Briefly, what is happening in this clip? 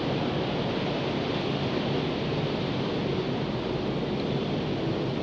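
A steady rushing noise with no distinct events and no pitch, even in level throughout.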